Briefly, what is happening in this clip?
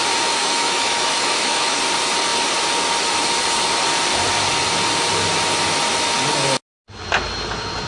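Bee vacuum running steadily as its hose sucks honey bees off a swarm on a window's roller shutter: a constant rush of air with a steady high whine.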